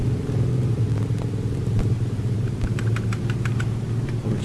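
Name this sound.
keyboard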